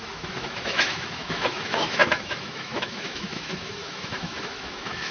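Lid cover being fitted and pressed down over a portable ice bath tub: a cluster of rustles and light clicks from about a half to two and a half seconds in, over a faint steady hiss.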